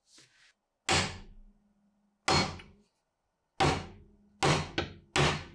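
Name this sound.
drilling machine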